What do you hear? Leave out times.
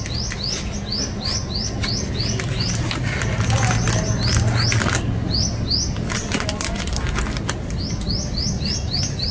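A small bird chirping faintly in repeated runs of quick rising high notes, over scattered clicks and rustles from hands working with packing material.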